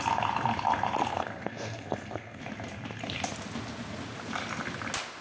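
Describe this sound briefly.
Hot water poured from a metal kettle into a cup, in two pours, each rising slightly in pitch as the cup fills.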